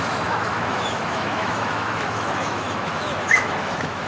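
A German Shepherd barks once, short and sharp, about three and a half seconds in, over a steady outdoor background hiss.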